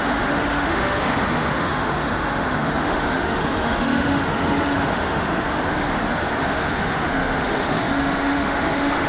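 Engine running steadily over a continuous noisy rumble, its low hum wavering slightly in pitch.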